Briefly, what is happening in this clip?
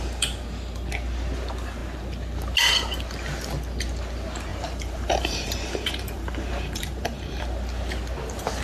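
A small child eating rice from a bowl with a metal spoon: quiet chewing and light clicks of the spoon against the bowl.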